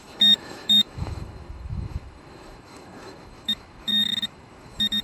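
Metal detector beeping over a metal target in the freshly dug hole: two short beeps about half a second apart, a few more later, then beeps coming quicker near the end and running into a steady tone. Soil is scraped with a digging tool between the beeps.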